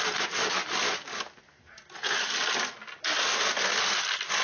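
Broken ice cubes clattering and crunching as hands push and pack them down around a metal ice-cream canister inside a bucket, in dense rattling bursts with a brief pause about one and a half seconds in.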